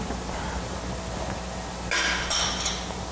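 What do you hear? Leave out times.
Light clinks of an ingredient container against the rim of a stainless-steel mixer bowl as ingredients are tipped in.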